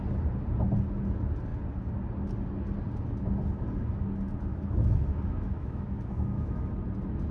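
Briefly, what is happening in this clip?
Car driving at highway speed.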